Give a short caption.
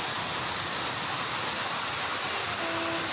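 Water rushing steadily over rocks in an artificial cascade and shallow stream, heard close to the water.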